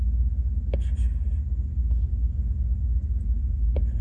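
A stylus tip taps once on a tablet's glass screen about a second in, then briefly slides across it with a faint scratch, over a steady low hum.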